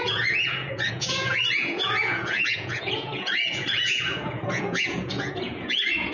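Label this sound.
cockatiel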